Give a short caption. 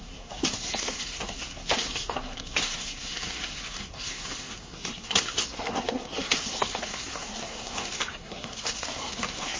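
A plastic Lasko fan blade being hand-washed in a plastic tub of water: irregular splashing, sloshing and rubbing, with light clicks and knocks of the plastic.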